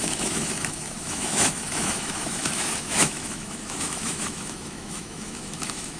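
Rustling and crinkling of a white plastic sack being handled, with two sharper crackles about one and a half and three seconds in.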